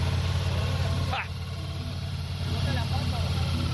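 Ducati Multistrada V4's V4 engine running at idle, with a brief dip about one and a half seconds in.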